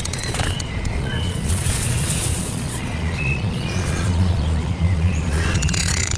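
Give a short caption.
Fishing reel's drag clicking rapidly as a hooked carp pulls line off against it.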